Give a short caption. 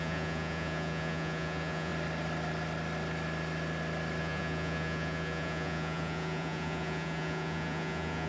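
Portable band sawmill running steadily under load: an even engine drone as the band blade cuts through an English walnut log.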